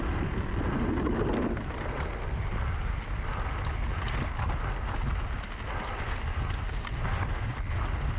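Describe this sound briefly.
Wind buffeting an action camera's microphone as a mountain bike descends a rough dirt trail at speed, with the tyres running over dirt and stones and frequent clatters and knocks of the bike over bumps.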